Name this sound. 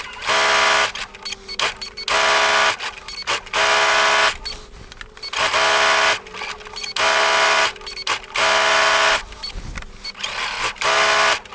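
sewing machine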